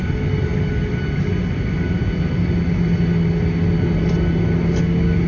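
Jet airliner heard from inside the cabin while taxiing: a steady low rumble with a thin engine whine over it. A low hum grows stronger about two and a half seconds in.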